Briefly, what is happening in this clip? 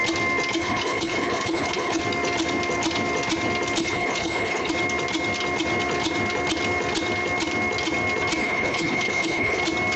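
Old black 26 HP single-cylinder desi engine running under load while driving a chakki flour mill.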